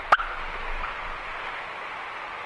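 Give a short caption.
Woodland ambience: a steady rush of running creek water, with scattered short chirps of small birds and a few sharp clicks.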